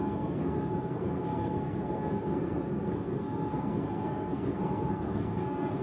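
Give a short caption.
Steady cabin noise inside a Boeing 787-8 Dreamliner on approach: a constant low rush of airflow and engine noise, with a thin steady whine above it.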